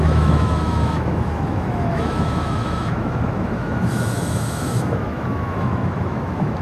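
Mobile phone ringing: three ringtone bursts about a second long, about two seconds apart. Under them a faint tone slowly slides down, up and down again, like a distant siren.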